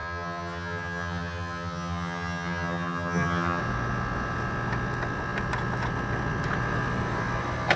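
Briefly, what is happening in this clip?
Air-conditioner condenser compressor running with a steady electric hum that grows gradually louder. A few sharp clicks come through it.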